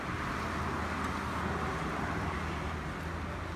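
A vehicle passing on a wet road in the rain, its tyre hiss swelling to a peak about one and a half seconds in and then fading.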